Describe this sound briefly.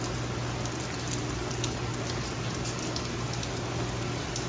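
Steady rain falling on a swimming pool and wet stone patio, a constant hiss dotted with the sharp ticks of single drops, over a low steady hum.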